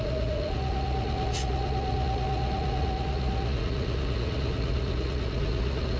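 The 1971 American LaFrance Aero Chief fire truck's engine idles steadily, heard from inside its open cab. Over it, a two-tone paging signal sounds on the dash radio: a lower tone held about a second, then a higher tone held about three seconds. There is one short click partway through.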